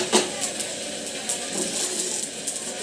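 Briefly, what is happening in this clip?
Spatula scraping and stirring black sesame seeds dry-roasting in a pan, a dense patter of small clicks as the seeds shift against the pan.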